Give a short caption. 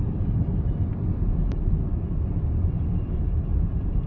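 Steady low rumble of road and engine noise heard inside a moving car's cabin.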